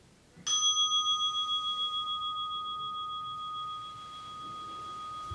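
A meditation bell struck once about half a second in, ringing with a clear tone and slow wavering decay that carries on to the end. It marks the close of a 30-minute sitting.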